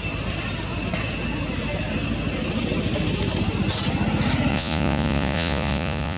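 Steady low engine-like rumble under a continuous high-pitched insect drone, with three short high chirps about four, five and five and a half seconds in.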